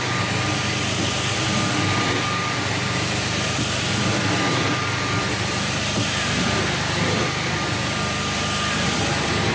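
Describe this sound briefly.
Carpet-extraction wand pulling water and air off the carpet: a steady loud hiss with a thin steady whine.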